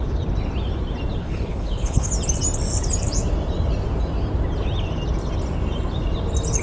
Friedhof Columbiadamm, Berlin - morning ambience, birds, traffic
morning ambience on graveyard Friedhof Columbiadamm. Rush hour traffic noise, aircrafts, construction sounds, many birds: woodpecker, hawk, tits and sparrows in a bush, crows, warbler, finches, a serin (Girlitz) quite close.
(SD702, S502 ORTF)
Berlin, Germany